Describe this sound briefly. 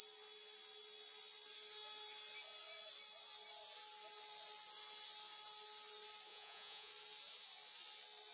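Cicada singing: a continuous, steady, high-pitched buzz that holds at an even level without a break.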